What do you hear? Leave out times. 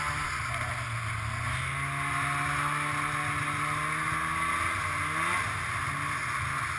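Snowmobile engine running under the rider, its pitch rising and falling again and again as the throttle is worked, over a steady rush of wind and track noise.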